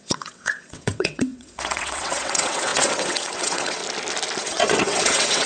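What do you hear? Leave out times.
A run of close-miked kitchen sounds: sharp clicks and knocks.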